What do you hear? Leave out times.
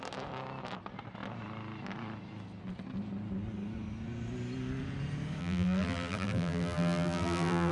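Rally cars at full throttle, engines revving and dropping repeatedly through gear changes as they pass.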